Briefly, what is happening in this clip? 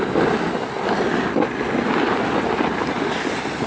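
Scraping, rushing noise of riding down a packed-snow ski slope, with wind buffeting the microphone; it swells and dips in level as the run goes on.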